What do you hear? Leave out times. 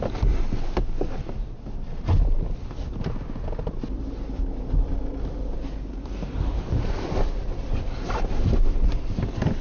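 Handling noise: scattered knocks, clicks and scrapes of objects being moved about.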